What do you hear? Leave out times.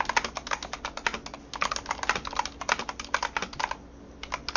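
Typing on a Dustsilver D66 65% mechanical keyboard with Gateron Brown tactile switches.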